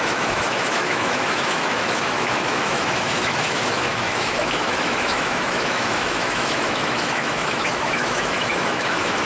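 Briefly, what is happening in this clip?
Steady heavy rain falling, an even dense hiss with scattered sharper drop hits.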